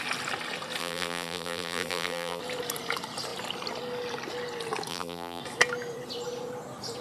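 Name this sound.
pouring milk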